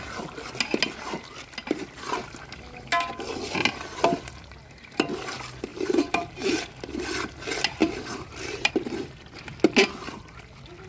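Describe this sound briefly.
A spatula stirring meat through thick masala gravy in a large aluminium pot: wet squelching and scraping with frequent irregular clacks of the spatula against the pot. The meat is being fried down (bhuna) in its masala.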